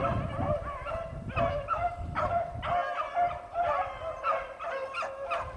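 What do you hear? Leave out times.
A pack of beagles baying and bawling together, many voices overlapping without a break: hounds in full cry running a rabbit's trail, the chase circling back.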